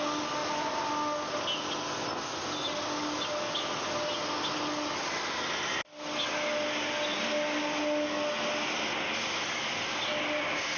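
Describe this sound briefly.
Two spindles of a CNC wood router running, a steady whine with the rasp of the bits engraving an MDF panel.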